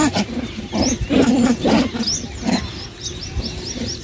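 A troop of macaque monkeys calling in the first two seconds, with birds chirping repeatedly through the second half. There is one sharp click near the end.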